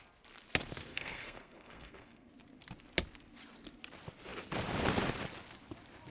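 Tent fabric rustling and crinkling as it is handled over the poles, with two sharp clicks, one about a second in and one about three seconds in, and a louder swell of rustling about five seconds in.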